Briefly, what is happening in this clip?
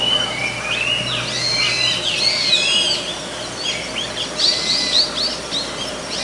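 Many small birds chirping and calling over steady outdoor ambience: a layered ambient-sound bed of park field sound and separately recorded forest ambience.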